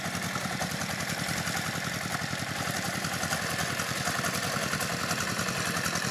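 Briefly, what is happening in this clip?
Small engine of a mini double-drum vibratory road roller running steadily, with a fast, even chug.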